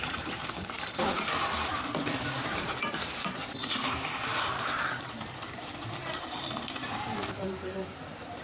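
Wooden spoon stirring sticky, caramelizing coconut and sugar (bukayo) in a stainless steel pot over the flame, with a soft sizzle and a few sharp knocks of the spoon against the pot.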